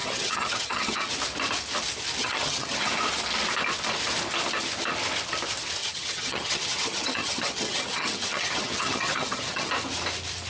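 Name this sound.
plastic bag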